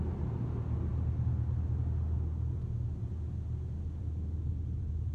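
Car engine running with a steady low rumble as the car rolls slowly forward, heard from inside the cabin.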